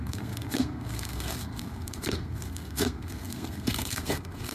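Thick, fluffy clay slime being poked and squeezed by hand in its plastic tub, giving off separate sticky pops and crackles, with a quick run of crackles about four seconds in.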